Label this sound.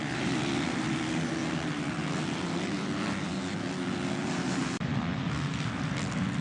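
dirt bike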